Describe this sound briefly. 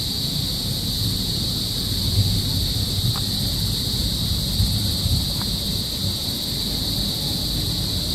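A steady, high-pitched chorus of insects, such as crickets, shrilling without a break over a low background rumble, with a few faint ticks.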